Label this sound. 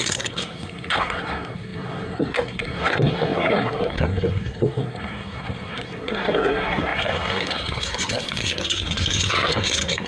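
canoe paddling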